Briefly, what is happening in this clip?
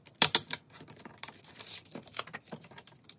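Plastic CD jewel cases and photocards being handled on a table.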